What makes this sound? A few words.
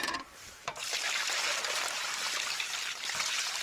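geese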